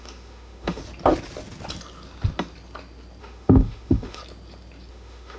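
A man chewing a mouthful of oven-baked steak and ground beef close to the microphone: about six short mouth noises, loudest nearly four seconds in.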